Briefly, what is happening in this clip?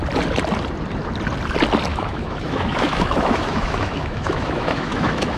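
Sea waves washing against the rocks with wind buffeting the microphone in irregular gusts.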